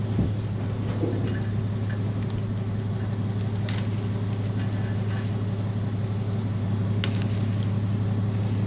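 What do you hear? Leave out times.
Dump trailer unloading.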